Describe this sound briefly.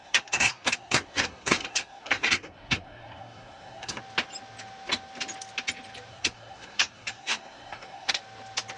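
Electric welding on steel suspension A-arms: two steady hissing welding runs.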